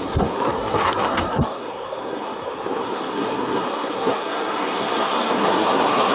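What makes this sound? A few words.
sea waves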